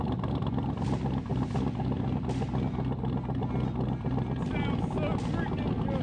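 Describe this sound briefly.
Cammed 5.3 L LS V8 in a lifted Chevy Tahoe idling steadily through its exhaust on a first start. The engine is not yet tuned and runs rich.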